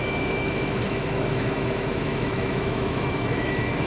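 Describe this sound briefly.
Steady hum of a Trumpf TruBend 3180 CNC press brake standing powered up with its hydraulic pump running, carrying a few constant tones and no strokes of the ram.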